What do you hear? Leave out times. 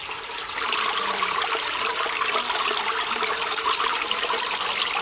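Aquarium waterfall running: a steady splash of water pouring from the spillway into the tank.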